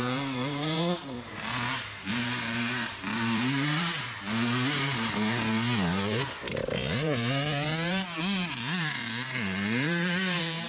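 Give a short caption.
Dirt bike engines working up a rutted hill climb.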